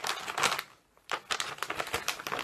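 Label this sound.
wrapping paper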